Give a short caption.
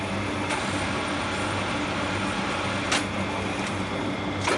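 A 6R82 horizontal milling machine running steadily, its motor and gear-driven spindle giving a low hum with a whine from the gearing.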